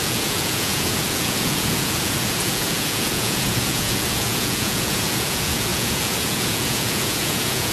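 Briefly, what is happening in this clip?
Heavy rain pouring down steadily, an even, unbroken hiss.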